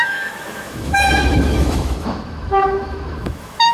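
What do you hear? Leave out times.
Irish Rail train horns sounding a series of short blasts at several different pitches.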